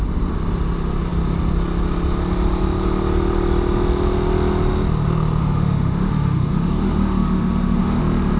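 Suzuki Satria F150 Fi's 150 cc single-cylinder engine pulling the motorcycle up a steep climb, with wind rushing over the microphone. The engine note holds steady for about five seconds, then wavers up and down as the throttle changes.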